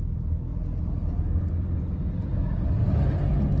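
Steady low rumble of a Renault Master pickup crawling along in slow traffic, heard from inside the cab, growing slightly louder near the end.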